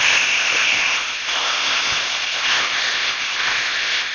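Dried pollack fillet sizzling in grapeseed oil in a hot frying pan: a loud, steady hiss with uneven crackling of spattering oil, the fish being given its first browning before the sauce goes on.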